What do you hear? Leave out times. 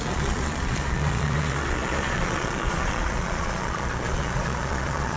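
Steady background noise inside a parked van's cabin, with a faint low hum that comes and goes.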